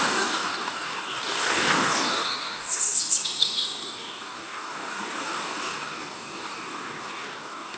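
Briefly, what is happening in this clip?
Small birds chirping and trilling over outdoor background noise that swells and fades several times.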